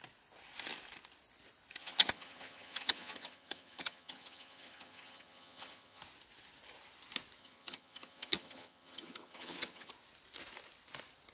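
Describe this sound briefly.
Irregular crinkling and crackling, with sharp clicks and rustles coming at uneven intervals, like something dry being handled or crumpled.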